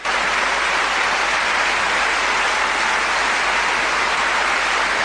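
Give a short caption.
Large audience clapping in sustained applause, a dense steady patter of many hands.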